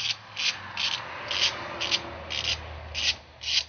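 Hand ratchet wrench swung back and forth as it tightens the valve cover bolts, its pawl clicking in a short rasping burst on each return stroke, about twice a second.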